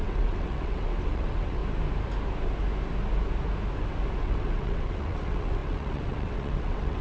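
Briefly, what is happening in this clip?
Steady low rumble with hiss: the background room noise of the recording, with no other sound standing out.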